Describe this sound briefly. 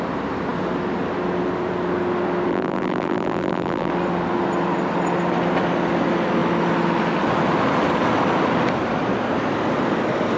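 Bombardier Flexity 2 tram passing close by on street track and running away.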